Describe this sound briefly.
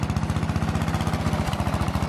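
1970 Sears SS14 garden tractor engine running steadily.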